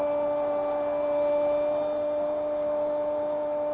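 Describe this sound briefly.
Football commentator's drawn-out goal cry.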